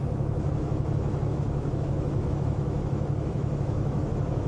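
Semi truck's diesel engine and road noise heard from inside the cab while cruising on the highway: a steady low drone.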